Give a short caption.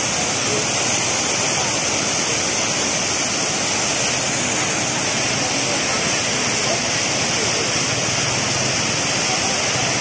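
Floodwater rushing across a road, a steady unbroken rushing noise. The river has overflowed after very heavy rain upstream.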